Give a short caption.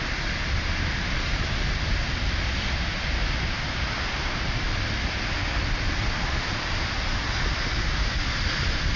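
Ocean surf breaking and washing in, a steady rushing hiss, with wind buffeting the microphone in an uneven low rumble.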